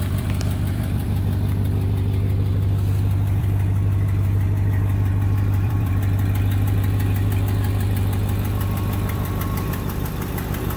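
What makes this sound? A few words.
pickup engine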